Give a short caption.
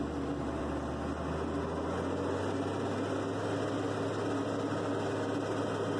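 Farm tractor's engine running steadily under way, heard from inside the cab.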